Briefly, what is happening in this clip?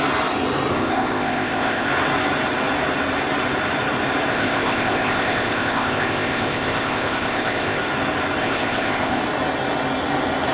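Handheld gas blowtorch burning with a steady hiss as it heats rusted spoke nipples to free them.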